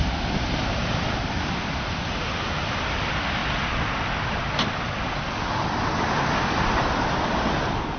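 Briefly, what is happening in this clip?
Small waves washing onto a sandy beach.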